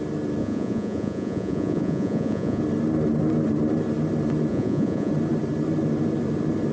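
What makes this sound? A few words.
aircraft engine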